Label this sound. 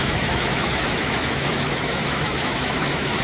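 rain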